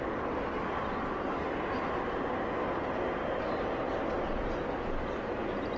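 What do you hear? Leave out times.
Widebody twin-jet airliner's engines running steadily at taxi power as it rolls slowly after landing, a continuous jet roar and whine.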